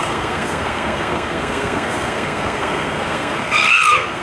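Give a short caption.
Chimpanzee screaming.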